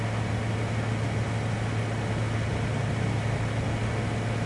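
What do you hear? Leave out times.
A steady low mechanical hum with hiss runs underneath.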